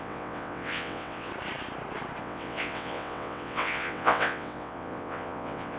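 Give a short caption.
A few scattered light clicks and clinks of small metal hardware being handled, most likely the motherboard screws and screwdriver being picked up.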